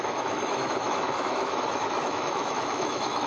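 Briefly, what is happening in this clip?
Sikorsky S-64 Skycrane heavy-lift helicopter hovering: a steady rush of engine and rotor noise with a thin, high, even whine above it.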